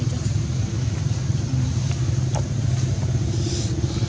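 A motor vehicle engine running, a steady low rumble, with one sharp click a little past halfway.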